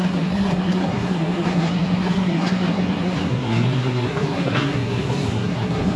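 Off-road vehicle engine running at low speed, a steady low hum.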